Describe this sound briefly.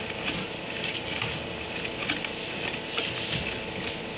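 Light scattered rustling and crackling of hay and bedding as donkeys move and pull hay from a hay net, over a steady faint hum and hiss.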